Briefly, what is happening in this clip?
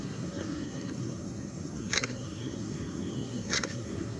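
Outdoor lake ambience.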